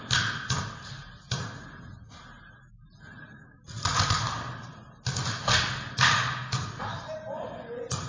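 Paintball markers firing in irregular volleys of sharp cracks, each echoing briefly in a large indoor hall, with paintballs smacking nearby cover.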